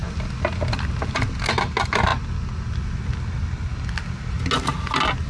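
Clicks and clatter of the inner cover being pulled out of an outdoor AC disconnect box: a quick cluster of knocks about one and a half seconds in and two more near the end, over a steady low hum.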